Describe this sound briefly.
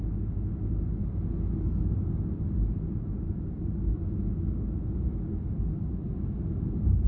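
Road and engine noise inside a moving car's cabin: a steady low rumble.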